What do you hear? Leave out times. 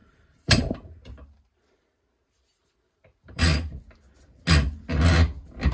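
Knocks and clatter of handling at the bench vise.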